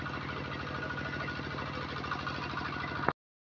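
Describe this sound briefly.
Small engine running steadily, driving the pump that drains the pond for fish.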